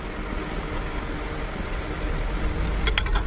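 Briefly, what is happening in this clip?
Thick meat curry bubbling and spitting in an open pot on the stove.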